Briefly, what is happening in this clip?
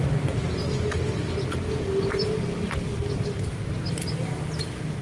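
Street traffic ambience.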